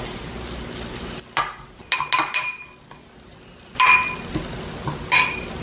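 Stainless measuring spoon clinking against a small glass bowl while stirring chopped greens and sesame seeds: a series of sharp clinks, several in quick succession around the middle, the loudest one a little past halfway.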